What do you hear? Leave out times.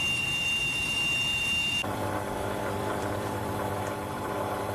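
Steady machinery drone aboard a warship.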